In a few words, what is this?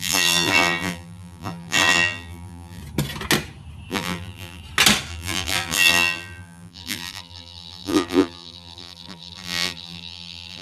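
drill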